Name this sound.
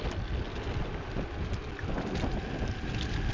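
electric skateboard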